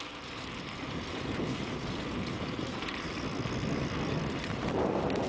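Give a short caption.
Wind blowing across the microphone of a camera riding on a moving bicycle: a steady rough rush that swells and eases in gusts.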